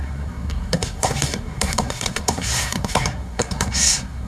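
Computer keyboard typing a terminal command: an irregular run of keystroke clicks that stops near the end, over a low steady hum.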